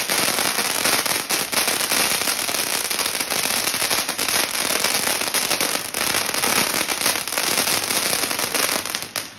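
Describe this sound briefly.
Ground firework fountain going off.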